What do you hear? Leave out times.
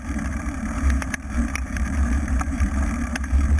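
Steady loud wind rush and low rumble on a camera mounted on an off-road ride over a bumpy grass track, with frequent small knocks and rattles from the ride jolting the mount.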